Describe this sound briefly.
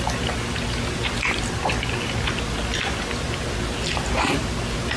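A person eating spaghetti in sauce close to the microphone: soft chewing and noodle-slurping in short, scattered sounds over a faint steady hum.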